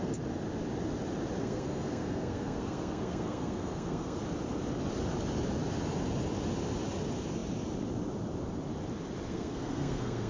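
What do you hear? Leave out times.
Steady rush of ocean surf breaking and washing up the beach, with wind blowing across the microphone.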